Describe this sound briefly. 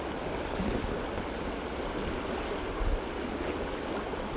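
River rapids: shallow water rushing steadily over rocks.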